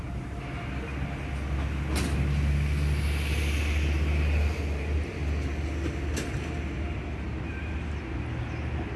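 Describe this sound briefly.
Steady low outdoor rumble under an even background hiss.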